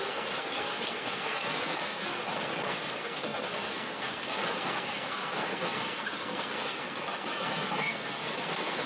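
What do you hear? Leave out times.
Freight cars rolling across a short steel railroad bridge: a steady rumble of wheels on rail with an uneven run of sharp clicks as the wheels pass over the rail joints.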